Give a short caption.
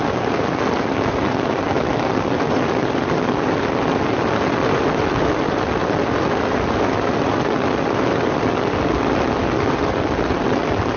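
Heavy rain falling steadily on an umbrella overhead and on a paved road.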